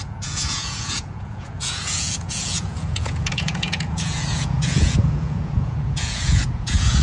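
Aerosol spray paint can spraying in repeated short bursts, hissing on and off, with a run of quick stuttering taps on the nozzle midway through. A low rumble runs underneath, with a few low bumps near the end.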